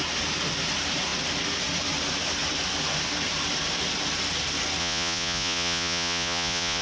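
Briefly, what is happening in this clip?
Steady rushing of running water, with a faint low hum underneath.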